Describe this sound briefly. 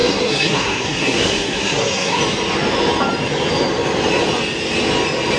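Angle grinders running against steel pipe: a steady loud whir with a high whine that rises and falls in pitch again and again as the discs are loaded.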